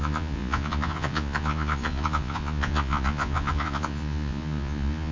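Typing on an Epomaker EP84 mechanical keyboard fitted with matcha keycaps: a quick, uneven run of key clacks for about four seconds, then the typing stops.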